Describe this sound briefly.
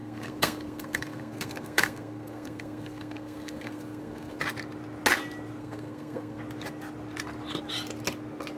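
Irregular clicks, taps and knocks of a robot vacuum's plastic housing, parts and wire connectors being handled during disassembly.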